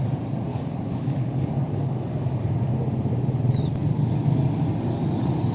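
Steady rush of a swollen, fast-flowing flooded river, mixed with the running of motorbikes and cars passing on the road beside it.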